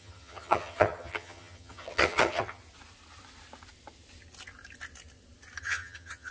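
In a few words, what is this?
frying food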